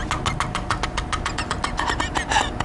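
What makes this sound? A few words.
laughter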